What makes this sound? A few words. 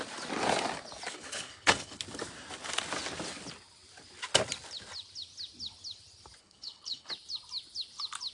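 bird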